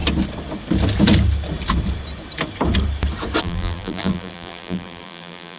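Knocks and clunks on an aluminum boat's hull as a person shifts about and handles gear, with a deep rumble under the louder knocks. The knocks die away about four and a half seconds in, leaving a faint steady high tone.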